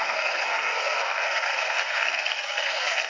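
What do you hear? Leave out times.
Skateboard wheels rolling over pavement in a steady rough roar, heard thin and without bass through a camcorder's small playback speaker, with a few faint clicks.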